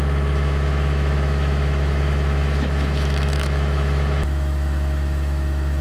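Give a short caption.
An engine running steadily at constant speed, a deep even hum.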